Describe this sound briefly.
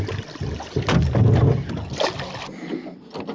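Knocks and thumps against an aluminium boat hull, with water movement, as a hooked peacock bass is brought alongside and landed.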